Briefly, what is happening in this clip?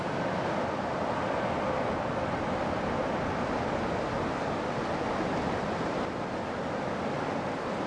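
Rushing river rapids: a steady hiss of water running over rocks.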